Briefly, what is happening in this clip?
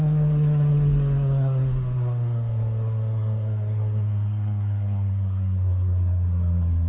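Alfa Romeo 147 Twin Spark four-cylinder engine through a FORCE-G aftermarket sport exhaust, heard while driving.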